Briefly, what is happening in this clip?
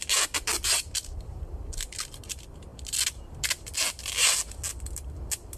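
Adhesive tape being pulled off the roll and wound around a wooden crossbar to lash it to the shelter poles, in many short raspy pulls that come in clusters.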